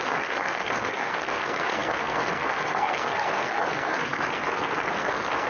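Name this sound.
applause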